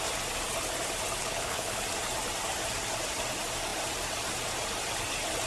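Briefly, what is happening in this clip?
Water falling down a rock face in thin sheets and streams, splashing onto the rock in a steady, unchanging rush.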